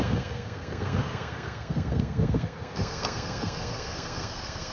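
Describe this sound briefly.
A 125cc motorcycle's small engine running as it is ridden, its sound shifting several times.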